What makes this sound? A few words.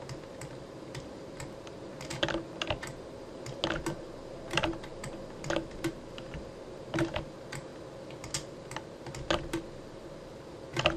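mouse and keyboard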